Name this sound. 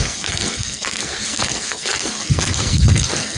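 footsteps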